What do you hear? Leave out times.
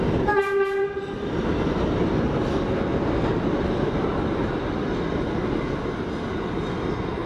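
Kawasaki R188 subway train running past on an elevated track: steady rumble and rattle of wheels on rail.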